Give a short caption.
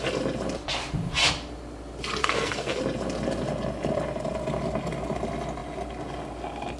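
Hot liquid being poured into a glass French press.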